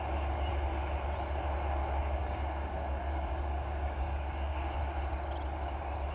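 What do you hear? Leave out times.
Passenger train rumbling past and fading steadily as it draws away, accelerating behind its WDM3A diesel locomotive.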